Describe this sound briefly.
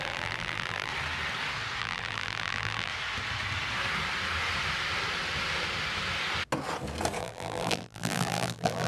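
HO scale model diesel locomotive running on its track, a steady whirring, hissing mix of motor and wheel noise that shifts in tone at each cut.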